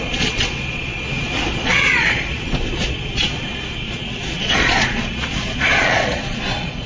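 A crow cawing three times: once about two seconds in, then twice more close together near the end, each caw short and harsh. Between the caws, a few faint clicks.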